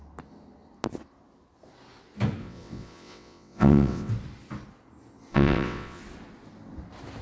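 Doors being shut inside an empty flat: a light click about a second in, then three bangs, the loudest about four seconds in, each dying away over about half a second.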